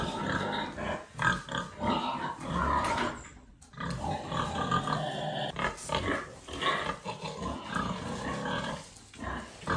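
Sows grunting repeatedly in a pen, with a short break about three and a half seconds in.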